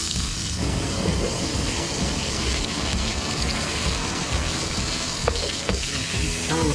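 Pieces of salmon sizzling in a frying pan on a portable gas stove, a steady hiss, as metal tongs move them about.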